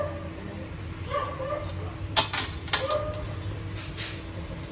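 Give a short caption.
Short, high whimpering yips like a small dog's, several times.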